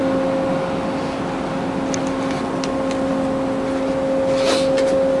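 Ship's machinery running with a steady hum: one constant low tone and its overtone over an even rushing noise, with a few faint ticks.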